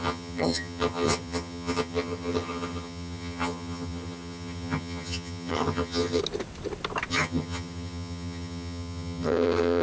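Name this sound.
milling machine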